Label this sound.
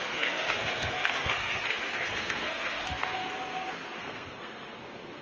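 applause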